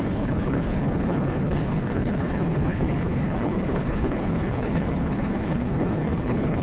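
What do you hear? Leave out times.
FPV quadcopter motors buzzing steadily in flight, heard loud and hissy through the onboard camera's audio over the analog video link, with a thin whine that shifts pitch in small steps.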